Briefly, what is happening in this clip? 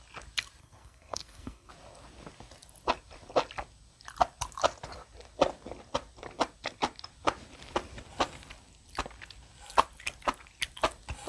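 Close-miked eating sounds: a person biting and chewing food, with many short, irregular clicks and crunches coming in flurries with brief lulls.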